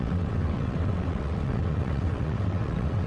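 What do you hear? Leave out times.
Steady low rumbling background noise.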